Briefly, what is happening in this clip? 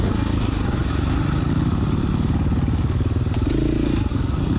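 Four-stroke single-cylinder engine of a KTM XC-F dirt bike running continuously on a trail ride.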